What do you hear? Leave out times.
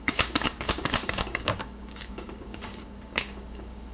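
Tarot deck being shuffled by hand.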